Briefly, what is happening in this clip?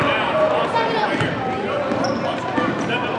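A basketball bouncing on a hardwood gym floor amid indistinct chatter and calls from spectators, echoing in the large hall.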